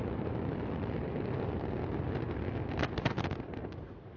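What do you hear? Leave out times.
Antares rocket exploding at its launch pad: a steady, deep rumble of the blast and fire.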